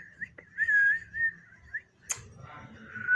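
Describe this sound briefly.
A person whistling.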